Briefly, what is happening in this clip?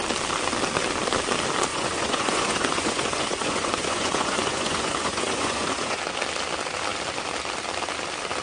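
Steady rain falling on garden plants and surfaces: a continuous hiss made of many fine drop impacts, at an even level throughout.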